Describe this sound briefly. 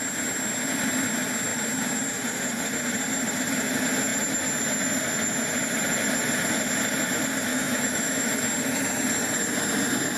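KingTech K80E model jet turbine running at idle on the ground.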